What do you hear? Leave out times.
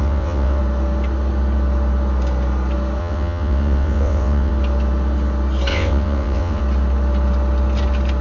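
Cat 306 excavator's diesel engine running steadily under working load, heard from inside the cab, with a steady whine over the low engine hum as the boom and bucket dig through brush. A few short sharp clicks and cracks come through.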